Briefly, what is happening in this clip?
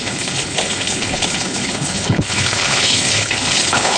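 Spiced oil sizzling and crackling in a kadai as a tempering of mustard seeds, garlic, dried red chillies and curry leaves fries.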